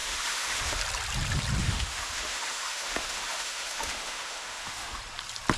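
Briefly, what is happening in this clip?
Shallow rocky creek trickling and burbling over stones in a steady wash of water noise.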